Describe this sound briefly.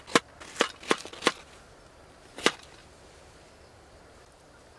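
Kitchen knife chopping green onion and green chili peppers on a wooden plate.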